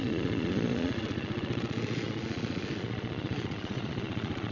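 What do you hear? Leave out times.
Dirt bike engine running under way, revving up and down with the throttle, its pitch rising and falling several times.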